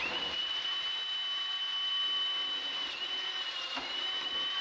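Cordless drill running steadily with a 22 mm hole saw cutting through a fridge door, a high steady whine that starts right away and stops abruptly as the hole saw cuts through.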